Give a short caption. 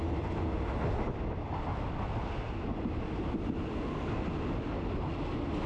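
Passenger train running on the rails with a steady rumble.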